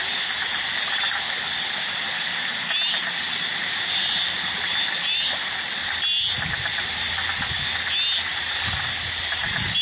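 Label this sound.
frogs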